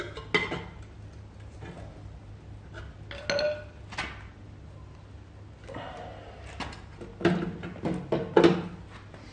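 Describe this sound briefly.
Metal scraping and clinking as a screwdriver pries open the ground-cut sheet-metal shell of an Audi RS4 exhaust silencer, peeling it back to get at the baffles and packing inside.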